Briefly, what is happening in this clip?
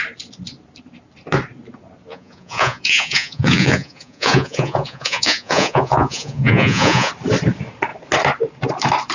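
Plastic shrink wrap and card packs from a box of hockey trading cards crinkling and tearing as they are unwrapped and handled, in irregular bursts of rustling.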